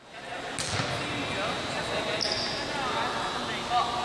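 A ball bouncing once, sharply, on a gym floor about a second in, echoing through a large hall, over a steady background of voices. A brief high squeak comes midway.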